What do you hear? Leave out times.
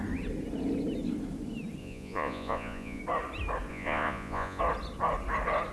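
Roe deer giving alarm barks at a person they have heard.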